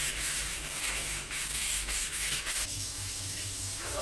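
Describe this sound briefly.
Cloth rag rubbing oil into a stained walnut tabletop.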